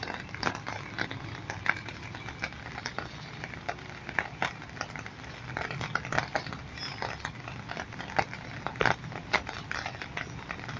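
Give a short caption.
Rain falling, with many drops ticking irregularly close by over a steady hiss.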